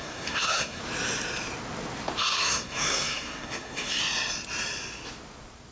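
A man sniffing and breathing hard in a series of short, airy bursts, the two loudest sniffs about a half and two and a half seconds in, dying away near the end.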